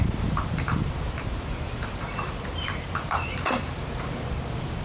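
Scattered small clicks and taps of a hand tool against a small cup and the punctured lithium battery inside it as the battery is gripped and pulled out. The sharpest tap comes a little past the middle.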